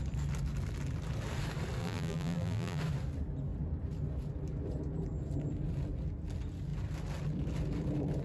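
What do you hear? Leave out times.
Wood mulch being poured from a plastic bag and spread by hand: continuous rustling, crinkling and scattering.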